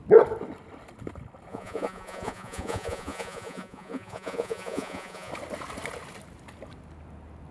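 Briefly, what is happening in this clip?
A German Shepherd splashing and pawing through a shallow puddle, with a few short barks.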